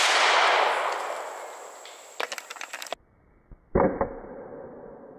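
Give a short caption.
A single shot from a Rossi Circuit Judge .410 revolving carbine firing 000 buckshot.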